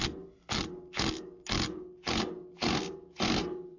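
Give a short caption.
Bolt on a mini excavator's hydraulic fitting being run back in with a Torx-bit tool.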